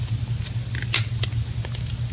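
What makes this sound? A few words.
plastic toy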